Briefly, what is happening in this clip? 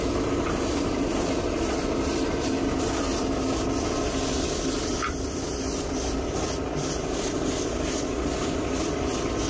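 Compressed-air spray gun hissing steadily as it sprays paint.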